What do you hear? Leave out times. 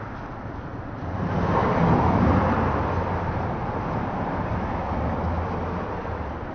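Street traffic ambience.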